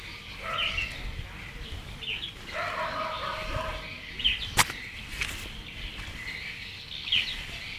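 Distant farm animal calls, three drawn-out cries, over a low rumble, with short bird chirps and one sharp click about four and a half seconds in.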